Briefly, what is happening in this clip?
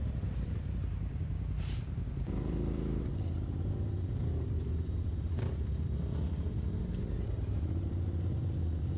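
Polaris RZR side-by-side engine running at low speed over creek rocks, its pitch rising and falling as the throttle comes on and off, with a few short knocks along the way.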